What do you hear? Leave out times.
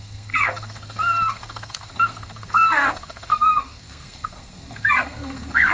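Toy poodle puppy whimpering and squeaking: about a dozen thin, high calls, some short and level, others quick falling whines, over a low steady hum.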